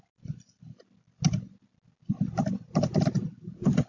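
Computer keyboard keystrokes, fairly faint: one key about one and a half seconds in, then a quick run of keystrokes over the last second and a half as a number is typed into a spreadsheet and entered.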